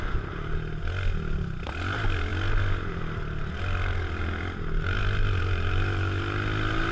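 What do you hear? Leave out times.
Kawasaki KLX110 pit bike's small single-cylinder four-stroke engine revving up and down over and over as it is ridden around a dirt track, with wind noise over the microphone and now and then a sharp knock.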